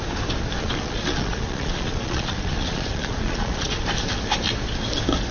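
Silicone spatula stirring a thick powdered-sugar glaze in a glass measuring cup: faint, irregular scraping and light clicks against the glass.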